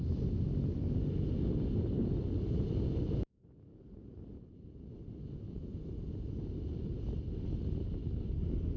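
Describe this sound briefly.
A motorcycle riding along, its engine and wind rushing over the camera making a steady low rumble.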